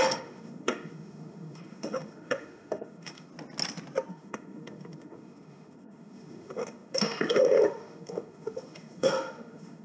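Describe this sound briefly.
Cordless drill run in short bursts.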